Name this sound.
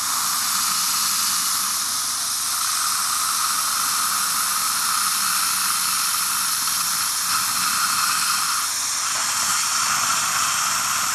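dental drill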